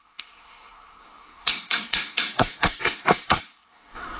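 A hammer striking a dapping punch into air-chased copper sheet on a block: a quick, even run of nine sharp metallic taps, about four a second, starting a little under two seconds in. The punch is tightening up the chased lines along the edges of the sheet.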